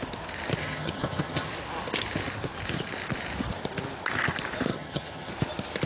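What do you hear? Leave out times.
Footballs being kicked in passing drills on a grass pitch: a string of sharp, irregular thuds.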